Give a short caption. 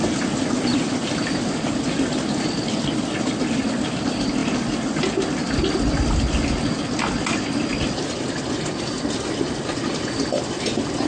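Water running steadily from a tap.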